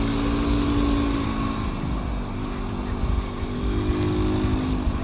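Motorcycle engine running at highway speed, its note climbing slightly, dipping about one and a half seconds in, then climbing again, under a steady rushing noise.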